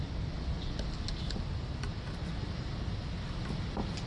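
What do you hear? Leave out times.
Small metal spoons clicking and scraping against opened sea urchin shells as the roe is scooped out.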